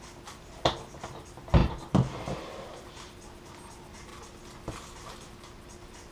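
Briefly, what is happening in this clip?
Scattered scratches, rustles and light clicks of hands working laminating film and tools over a foam RC-plane wing.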